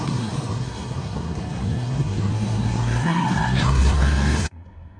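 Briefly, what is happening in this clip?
Forklift engine running.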